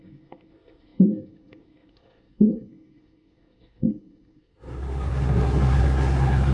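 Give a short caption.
Pile-driving blows on offshore wind turbine foundations heard underwater.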